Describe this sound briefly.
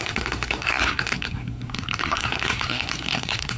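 Toy packaging crinkling and crackling with many small irregular clicks as a figure is worked loose from its box.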